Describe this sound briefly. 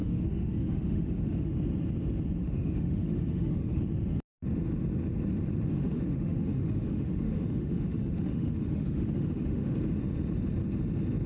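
Steady low cabin noise inside an airliner in flight: the jet engines and the rush of air past the fuselage.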